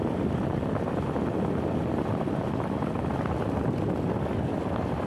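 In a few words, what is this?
wind noise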